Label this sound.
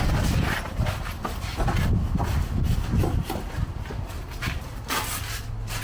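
rubble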